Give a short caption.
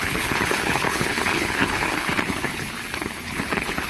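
Heavy rain falling in a steady, dense hiss.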